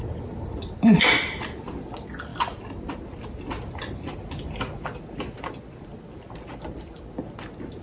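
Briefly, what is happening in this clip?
Close-miked chewing and wet mouth sounds of someone eating green-lipped mussels and rice, with many small smacks and clicks.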